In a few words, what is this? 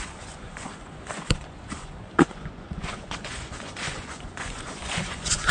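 footsteps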